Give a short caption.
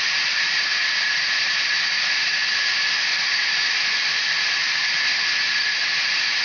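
Vertical log band saw running and ripping lengthwise through a timber log: a loud, steady, high hiss with a thin whine in it, unchanging throughout.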